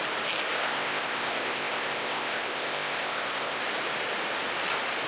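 Steady, even background hiss, with two brief faint clicks, one about half a second in and one about four and a half seconds in.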